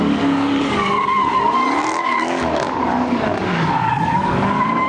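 A car doing donuts, its rear tyres squealing in a long wavering screech over the engine revving up and down.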